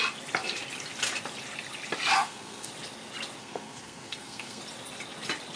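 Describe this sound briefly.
Kitchen tap running in a thin stream onto a wooden cutting board and wet hands as scallop pieces are rinsed under it. Scattered sharp wet clicks and taps on the board.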